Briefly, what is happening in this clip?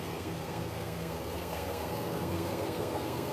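Small-block V8 (a 400 cubic inch small-block Chevrolet) coming in abruptly and running steadily while the T-56 six-speed is run through the gears on a newly bled hydraulic clutch.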